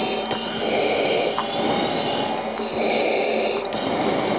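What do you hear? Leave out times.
Steady F-16 cockpit noise, the jet engine and rushing air on a gear-down low approach, heard over the cockpit intercom feed with a constant thin high whine.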